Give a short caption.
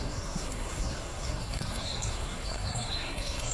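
Wild songbirds singing in a forest, many short chirping phrases overlapping throughout, over a low steady background rumble. Faint scattered clicks come from a red squirrel nibbling a seed close to the microphone.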